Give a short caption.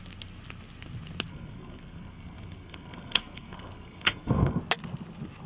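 Scattered raindrops ticking and clicking irregularly on a vehicle during a thunderstorm, over a steady low hum.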